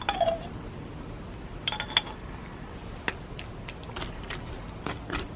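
Light clicks and taps of food-prep handling: a squeezable mayonnaise jar squeezed over a fish, then a spatula spreading the mayonnaise against a plastic cutting board. The clearest clicks come at the start and about one and a half seconds in, with smaller taps near the end.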